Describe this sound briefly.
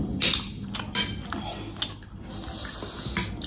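Metal cutlery clinking against a plate during a meal, with a handful of sharp clinks scattered through and softer clatter between them.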